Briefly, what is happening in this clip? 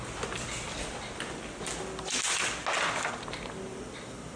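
Handling noises: scattered knocks and clicks.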